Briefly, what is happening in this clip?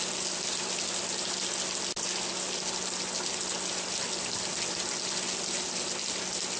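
Steady rain falling, with many small drop impacts pattering close by, over a steady low hum.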